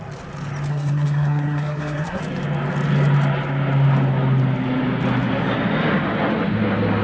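Airbus A400M's four Europrop TP400-D6 turboprops with eight-bladed propellers, heard as the transport aircraft flies low overhead. The propeller hum grows louder about half a second in and drops in pitch near the end as it goes past.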